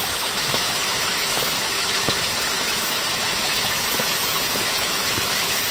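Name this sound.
stream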